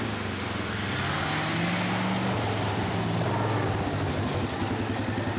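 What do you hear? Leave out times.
Suzuki Samurai's engine revving hard under load as the 4x4 ploughs through a muddy water hole, with water and mud splashing.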